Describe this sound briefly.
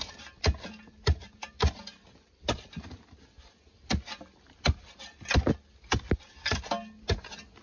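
Short-handled hoe chopping into hard clay soil.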